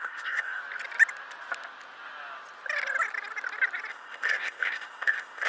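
Fast-forwarded sound of people talking while handling packing tape: high, squeaky chipmunk-like chatter with scattered clicks, the low end missing.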